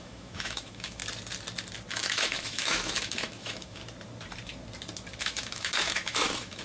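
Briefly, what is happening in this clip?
Foil trading-card pack wrappers crinkling in short, irregular bursts as packs are torn open and handled.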